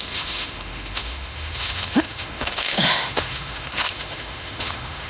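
Shallow creek trickling over stones, with scattered crunching footsteps on a gravel bank. Two brief low vocal sounds come about two and a half seconds in.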